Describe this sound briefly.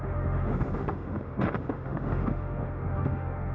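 Wind buffeting the microphone on a ship's open deck over the steady low hum of the ship's engine.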